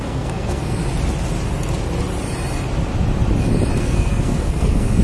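Wind buffeting the microphone over a low rumble from the docked car ferry, growing slightly louder toward the end.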